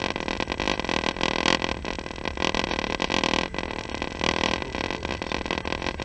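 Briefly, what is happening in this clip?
Passenger train running along the track, heard from on board: a steady rolling rail noise of the wheels on the track.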